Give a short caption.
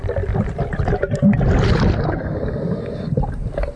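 Scuba regulator breathing underwater, heard through a camera housing: hissing inhales and gurgling bubble exhales, repeating.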